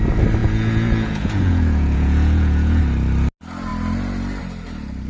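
Hero Splendor motorcycle's single-cylinder engine running while riding, heard close up from on the bike, its pitch dropping and settling about a second in. The sound cuts off abruptly a little past halfway, and a quieter motorcycle engine follows.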